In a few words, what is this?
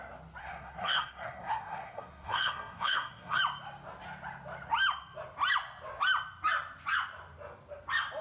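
dog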